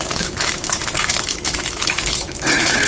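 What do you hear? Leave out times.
Trading card pack wrapper crinkling and crackling as it is handled and opened by hand, a dense run of small crackles.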